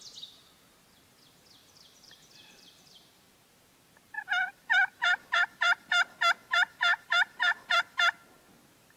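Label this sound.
turkey call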